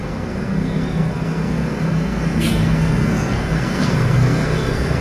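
Steady low engine-like rumble, swelling slightly partway through, with a few faint short high chirps from caged lovebirds.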